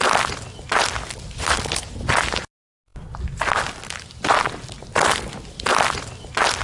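Footsteps of a person walking at a steady pace on outdoor pavement, about one and a half steps a second, with a brief half-second dropout about two and a half seconds in.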